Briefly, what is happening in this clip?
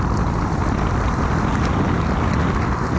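A 2006 Mini Cooper S driving at a steady pace, heard as loud, steady wind noise buffeting the microphone over engine and tyre noise.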